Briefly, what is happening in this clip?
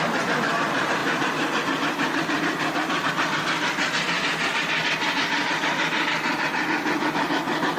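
South African Railways Class 19D steam locomotive working hard up a grade, its exhaust beats pulsing in a steady rhythm.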